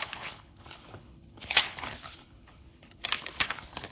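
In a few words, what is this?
paper pages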